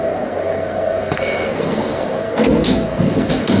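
NAMI Namihissen 400 platform lift running with a steady hum, with a small click about one and a half seconds in and a couple of clunks a little later and near the end.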